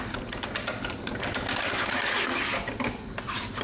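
Table saw miter gauge being slid along its slot in the saw's table top: a fast run of small clicks and rattles, busiest around the middle.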